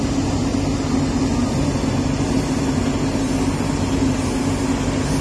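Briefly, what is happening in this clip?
Komatsu PC200-8 excavator's diesel engine running steadily at a constant speed, a low, even drone with no revving.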